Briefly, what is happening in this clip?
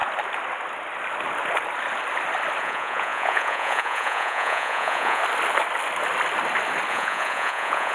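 Seawater washing and lapping against shore rocks, a steady wash of water noise.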